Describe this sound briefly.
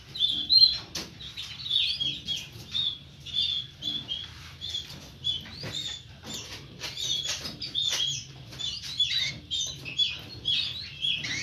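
Caged domestic canaries chirping and singing, a continuous run of short, high, quick notes.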